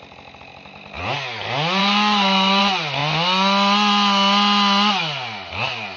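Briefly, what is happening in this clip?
Two-stroke chainsaw cutting into the trunk of a large pine being felled: it idles.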